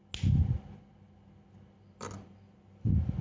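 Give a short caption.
Dunhill Rollagas butane lighter being worked by hand.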